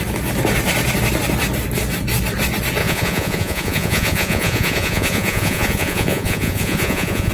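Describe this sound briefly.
Large badger-hair shaving brush (a Simpson Chubby 3 in super badger) scrubbing soap lather onto a bearded face.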